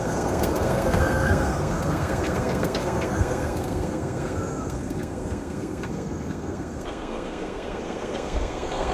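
Storm-force wind around a moored sailboat, gusting at roughly 40 to 75 knots: a loud, continuous rush with a faint whistle from the rigging. It eases slightly in the middle and builds again near the end.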